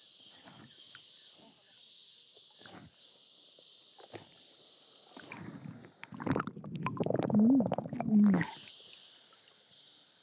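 Water sloshing and gurgling around a camera held right at the water's surface, with a steady high hiss above water. About six seconds in it dips under: for some two seconds the sound turns loud and muffled, with crackles and two short low hums, then the hiss comes back.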